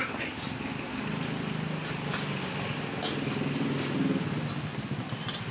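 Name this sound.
vehicle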